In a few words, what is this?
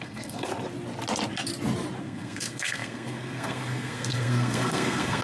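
power tool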